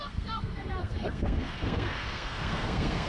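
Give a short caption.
Small waves breaking and washing up a sandy beach in a steady rush, with wind buffeting the microphone.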